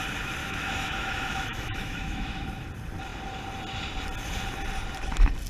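Snow tube sliding fast over groomed snow: a steady rushing, rolling noise with a faint steady tone running through it, and a hard thump about five seconds in.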